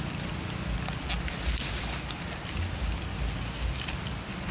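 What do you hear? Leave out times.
Dry leaves crackling in scattered sharp clicks as young monkeys handle them and shift about in the leaf litter.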